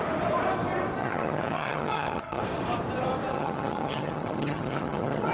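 Soccer pitch ambience: a steady background hiss of open-air noise, with faint distant voices of players calling out on the field.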